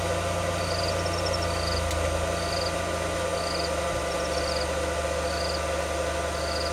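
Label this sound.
insect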